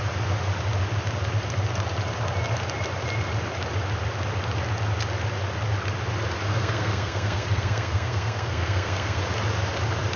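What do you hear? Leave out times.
Steady rushing outdoor background noise with a constant low hum under it, and a few short high bird chirps scattered through it.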